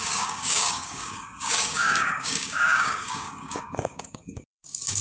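A crow cawing twice in quick succession over a faint background hiss, with a few small clicks near the end.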